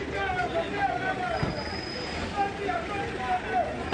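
Cars driving slowly past, a low engine and road rumble, with people talking close by.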